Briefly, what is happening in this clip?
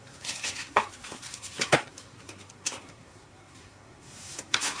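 Utility knife scoring and cutting a stiff cloth-backed 60-grit sanding belt, with scattered clicks and scratchy strokes and the rustle of the belt being flexed.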